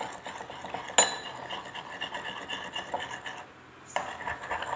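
Metal spoon stirring and scraping a wet gel mixture of aloe vera, glycerin and rose water in a small glass bowl, clinking against the glass. A sharp clink comes about a second in; the stirring pauses briefly past the middle and then resumes.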